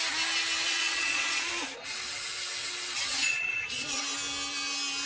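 Electric motors of a Huina radio-controlled toy excavator whining as the arm digs and the cab swings, a steady tone that steps lower in pitch partway through, over a constant hiss. The whine breaks off briefly about two seconds in and again near the end.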